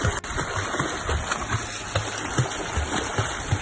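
Water splashing as a swimmer in a life jacket kicks her legs at the sea surface, irregular splashes over a steady rush of churned water.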